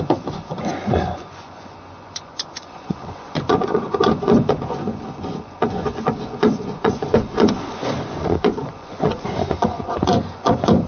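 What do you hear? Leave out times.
Hand work inside a car's sliding door: a screwdriver and small parts clicking, tapping and knocking against the door's inner metal panel and its brackets, in uneven bursts with short pauses.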